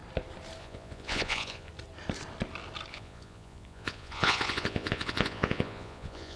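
Paintball markers firing across the field: scattered sharp pops, then a quick string of many shots a little past halfway.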